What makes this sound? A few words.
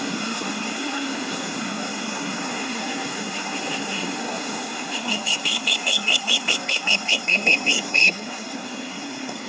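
osprey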